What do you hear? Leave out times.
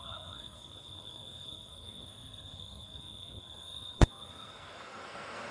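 Crickets trilling in one steady, unbroken high note, fairly quiet night ambience.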